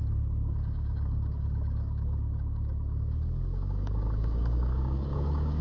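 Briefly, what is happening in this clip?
Cessna 172's piston engine and propeller running steadily at low taxi power.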